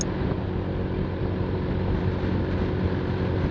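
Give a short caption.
Motorstar 125 cc motorcycle engine running steadily at cruising speed, with wind and road noise, heard from the rider's seat.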